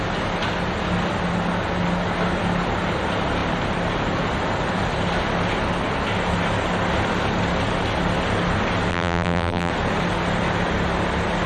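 A loader-mounted snowblower and the dump truck pacing it running steadily, with a constant low diesel drone under the rush of snow thrown from the blower's chute. The sound cuts off suddenly near the end.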